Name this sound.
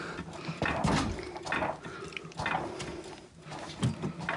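hand tools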